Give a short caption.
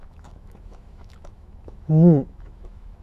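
A person chewing grilled fish off a skewer close to the microphone: soft, scattered crunches and mouth clicks.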